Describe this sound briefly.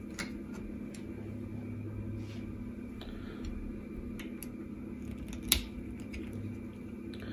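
Small screwdriver working the screws in the Yaesu FT-991A transceiver's metal chassis: scattered light clicks and scrapes of the tip on the screw heads.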